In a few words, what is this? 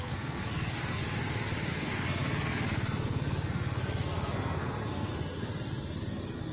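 motor vehicle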